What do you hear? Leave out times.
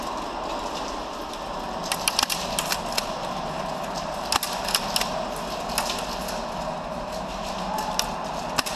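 Scattered sharp cracks and snaps of airsoft gunfire and BBs striking wooden pallets, over a steady background din.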